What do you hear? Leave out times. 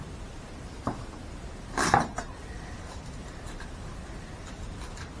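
Handling of a roll of tape and a strip of cut tape on a tabletop: two faint taps.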